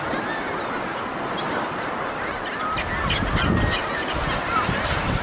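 A flock of gulls calling, many short overlapping squawks, busiest and loudest about three and a half seconds in, over a steady background rush.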